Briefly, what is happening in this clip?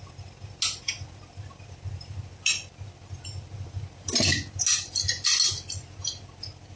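Metal parts of a Toyota Passo steering rack clinking and knocking as they are worked apart by hand in a vise: scattered sharp clinks.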